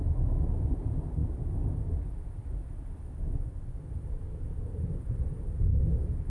summer evening. thunderstorm rumbling far in the distance. no lightning. just distant murmur. moderate cricket activity. (roland r-07)